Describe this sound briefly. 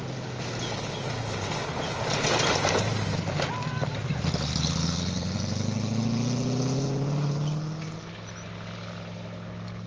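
Land Rover-based Tomcat off-road rally cars driven hard on gravel, engines revving up and dropping back through gear changes again and again.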